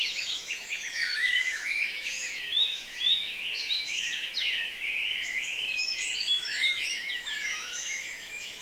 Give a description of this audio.
Early morning birdsong in Cranleigh Surrey. Rode NT2 fig 8 Side and Rode NT1 mid recorded to macbook